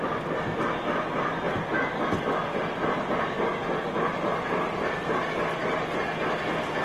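O gauge model trains running steadily, their wheels rolling over the track.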